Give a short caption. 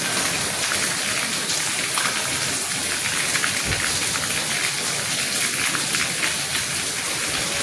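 Steady rain falling through mango trees, an even hiss with scattered drops ticking here and there.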